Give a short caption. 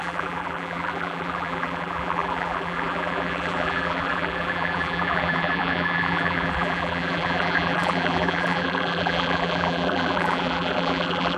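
Boeing 747-400's four turbofan engines on landing approach: a broad, steady jet rush that grows gradually louder as the airliner nears.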